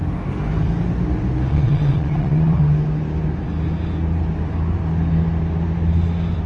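Engine of a vintage single-deck bus running as it drives slowly past, its low note rising a little about one and a half seconds in and then holding steady.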